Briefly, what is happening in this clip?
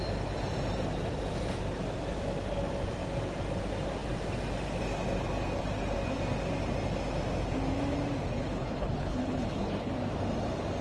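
Orange Line metro train heard from inside the carriage: a steady rumble with faint high whines that glide in pitch.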